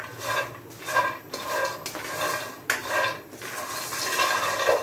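Almonds being dry-roasted in a nonstick pan, stirred with a spatula: repeated strokes of the nuts rattling and sliding across the pan, with a sharp knock about three seconds in. They are being roasted until crisp.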